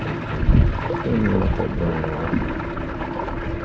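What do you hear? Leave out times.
A bass boat's bilge pump running with a steady hum while water splashes from its discharge, pumping out the little water that backwashed into the hull when the engine was shut down.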